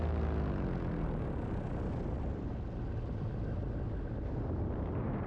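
Powered paraglider (paramotor) engine and propeller. Its pitch falls and it throttles back in the first second or so, leaving a steady rushing noise.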